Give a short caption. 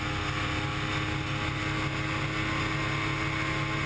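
Yamaha YZF-R1 superbike's inline-four engine at full throttle under heavy wind rush.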